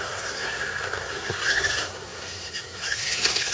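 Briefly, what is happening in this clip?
Whine of radio-controlled scale crawler trucks' electric motors and gearboxes, the pitch wavering up and down with the throttle.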